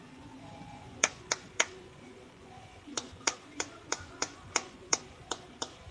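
A string of light, sharp clicks: three in quick succession, then after a pause about nine more at roughly three a second.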